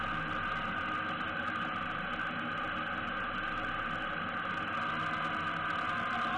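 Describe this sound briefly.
Honda GL1800 Gold Wing's flat-six engine and road noise while riding at town speed, picked up by a camera mounted on the bike. It is steady.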